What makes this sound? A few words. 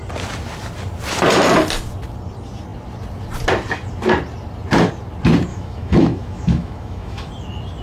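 footsteps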